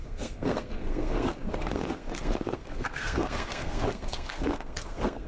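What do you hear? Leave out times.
Crunchy block ice coated in matcha milk powder being bitten and chewed: a dense, continuous run of sharp cracks and crunches.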